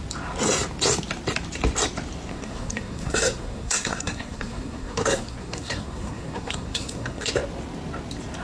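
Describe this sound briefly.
A person chewing and eating spicy braised fish with sharp, irregular wet mouth clicks and smacks, heard close up.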